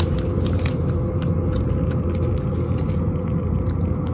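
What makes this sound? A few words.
cat eating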